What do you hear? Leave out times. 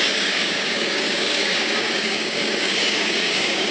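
Boeing 777-300ER's twin GE90-115B turbofan engines running at taxi power as the airliner taxis.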